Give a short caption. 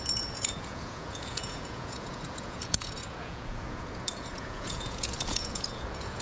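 Metal climbing gear, carabiners and protection racked on a harness, clinking and jangling in scattered bursts. A few low rumbles come and go.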